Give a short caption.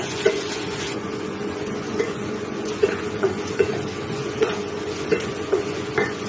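Chopped onions sizzling in hot mustard oil in a kadai, stirred with a spatula that taps and scrapes against the pan over and over, over a steady hum.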